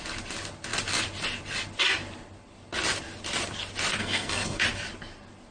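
Knife cutting fresh ginger root into small pieces on a plastic cutting board: a run of short slicing strokes through the root, with sharper knocks of the blade on the board about two seconds in and again near five seconds.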